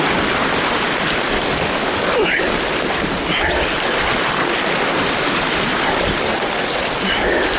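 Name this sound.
wind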